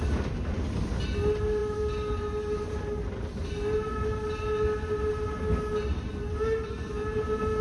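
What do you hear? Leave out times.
Steady rumble and rail clatter of a passenger coach behind the 1873 Mason 0-6-4T steam locomotive Torch Lake.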